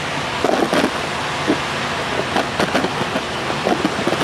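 Steady vehicle noise, with a string of short, irregular clicks and knocks from about half a second in.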